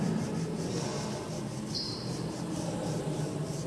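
Red wax crayon rubbing on paper in light, slanted shading strokes: a soft, repeated scratching.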